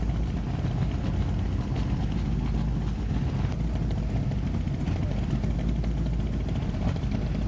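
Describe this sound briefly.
Rally car engine accelerating hard through the gears, its pitch climbing and dropping back at each upshift, several times over.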